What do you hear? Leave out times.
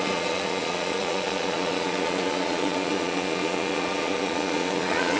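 CNC door machining centre running.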